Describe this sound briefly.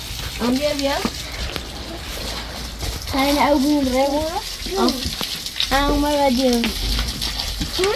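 Voices talking on and off in short phrases.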